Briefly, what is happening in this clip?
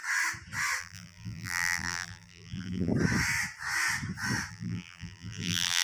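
Crows cawing over and over, harsh calls following closely one after another.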